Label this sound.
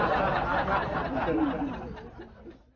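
laughter, frying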